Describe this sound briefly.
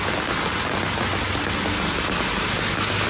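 Heavy rain falling steadily, with close drops tapping sharply at irregular intervals.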